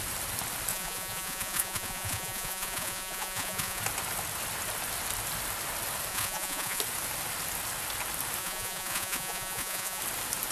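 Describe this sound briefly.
Steady rain falling: a constant even hiss with scattered sharper taps of individual drops.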